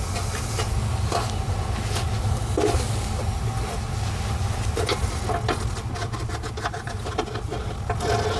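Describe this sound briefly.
Small metal clicks and taps as the fuel taps are handled and unscrewed from a motorcycle fuel tank, one sharper click a little before the midpoint, over a steady low hum.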